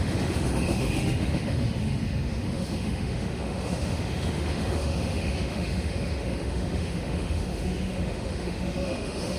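Freight train cars rolling past: a steady loud rumble and clatter of steel wheels on rail, with a faint high wheel squeal now and then.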